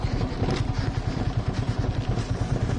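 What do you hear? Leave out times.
TVS Apache RTR 200's single-cylinder engine running as the motorcycle rides downhill over a rough, stony dirt track, with rattling from the bumpy ground.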